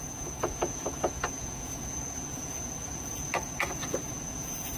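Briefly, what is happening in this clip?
Sharp knocks of hand-tool work on bamboo, coming in twos and threes with pauses between. Under them runs the steady, high-pitched drone of an insect.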